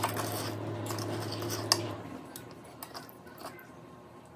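Metal knife and fork cutting lasagna on a glass plate, with a few sharp clicks as the cutlery touches the glass. A low steady hum underneath stops a little before halfway.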